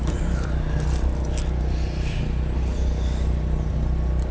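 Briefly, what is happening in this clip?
Portable generator running with a steady low hum.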